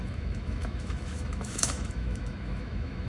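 Small plastic clicks and rustles as fingers work at the stiff top opening of a clear plastic binder pouch that won't open easily, one click a little sharper about one and a half seconds in.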